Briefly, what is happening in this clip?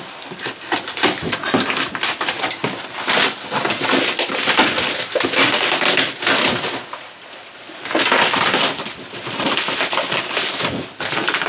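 Plastic packaging wrap being torn and pulled off a cardboard box, in bursts of loud crinkling and rustling.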